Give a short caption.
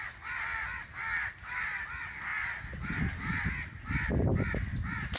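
A flock of birds calling continuously, rapid overlapping calls in a dense chorus.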